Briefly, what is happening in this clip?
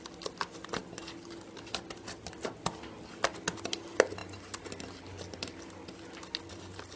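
Thick gold metallic slime being squeezed, kneaded and poked by hand, giving irregular sticky clicks and small pops.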